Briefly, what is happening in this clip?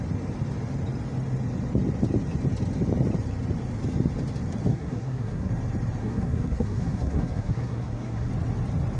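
Car driving along, heard from inside the cabin: a steady low engine drone under tyre and road noise, swelling a little in places.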